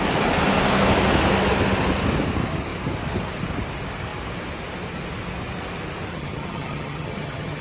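A diesel city bus passes close by, its engine and rush of air loudest in the first couple of seconds and fading by about three seconds in. Then the Mercedes-Benz Citaro's diesel engine hums steadily as the bus moves slowly forward.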